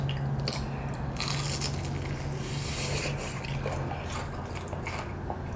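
Biting into and chewing a deep-fried, breaded king crab leg, the crisp fried crust crunching. A steady low hum runs underneath and fades out a little past halfway.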